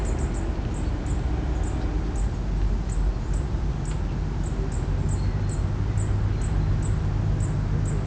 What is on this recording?
Soundscapes > Urban
urban roadside ambience
Outdoor field recording of passing cars with natural ambience, featuring subtle sounds of birds chirping, a couple on a stroll and a bicycle in the background. Recorded on Zoon H4n Pro (stock mics) Main sounds captured at minute: #0:30 car #1:00 couple on a stroll folowing by a car #2:00 car #2:45 car #3:40 bicycle #5:20 bus followed by a car #7:33 car
ambience, background, bicycle, cars, city, couple, environmental, everyday, field, footsteps, life, natural, noise, outdoor, passing, recording, sounds, soundscape, street, traffic, urban, walking